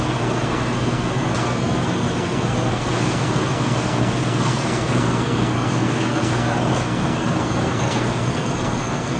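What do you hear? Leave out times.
Factory machinery running steadily: a low hum with a faint high whine above it and a few light clicks and clacks scattered through.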